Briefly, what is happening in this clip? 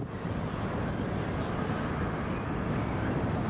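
Freight train of double-stacked containers rolling across a steel truss railway bridge: a steady rumble and rattle of wheels on rail.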